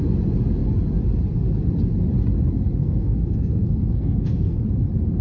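Steady low rumble of an Airbus A321 airliner heard inside its cabin while the plane moves on the ground, with a few faint rattles in the middle.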